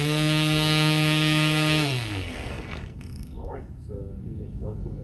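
Battery-powered string trimmer with auto-feed line: a sharp burst as it starts, then the electric motor and spinning line whir at a steady high pitch for about two seconds before winding down in pitch as the trigger is released.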